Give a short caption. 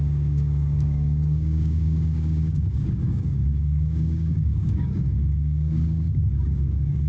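Loud, steady low rumble of an Airbus A321 airliner in flight: its jet engines and the rush of air heard from inside the passenger cabin through a phone's microphone.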